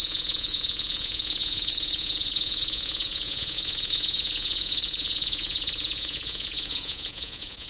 a funny vibrating wind up toy